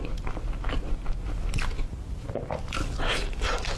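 A person biting into and chewing a small baked pastry, heard close up as many short, sharp mouth clicks, busier in the second half.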